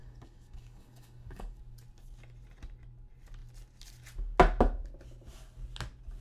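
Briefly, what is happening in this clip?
Clear rigid plastic card top-loaders being handled: a thick card is worked into a holder with light scraping and clicking, and a few sharp plastic clacks.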